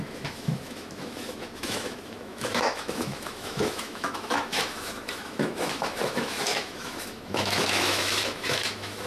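A cardboard shipping box being opened by hand: a string of sharp crackles and snaps from the cardboard and tape, then a longer rustle near the end as the packing paper inside is disturbed.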